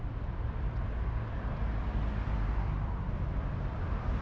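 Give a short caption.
City street traffic.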